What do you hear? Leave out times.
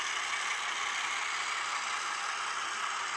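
Model trains running on the layout track: a steady rolling rush of metal wheels on rails with motor hum.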